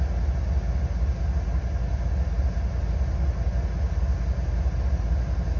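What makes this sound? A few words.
freight train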